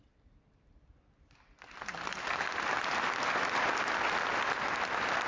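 A large concert audience breaks into applause about one and a half seconds in, rising quickly to dense, steady clapping.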